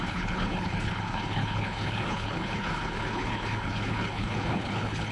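Light dump truck's engine running steadily with a low drone while the hydraulic hoist raises the tipper bed and the load of soil slides out the back.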